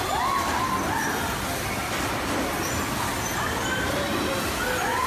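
Steady, even noise of a spinning ant-themed kiddie carousel and the busy indoor play area around it. Two short rising-then-falling high sounds stand out, one about half a second in and one near the end.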